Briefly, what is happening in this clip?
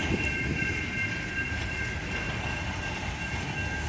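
Coal cars of a freight train rolling past with a steady rumble of wheels on rail, with a few faint, steady high-pitched tones above it.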